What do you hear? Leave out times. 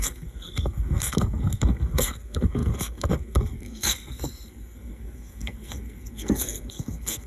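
Pen writing on paper close to the microphone: irregular scratching strokes with occasional sharper knocks.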